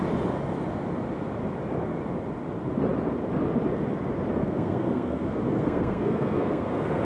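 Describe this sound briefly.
Steady rush of wind noise on the microphone of a moving bicycle, with dull street traffic underneath.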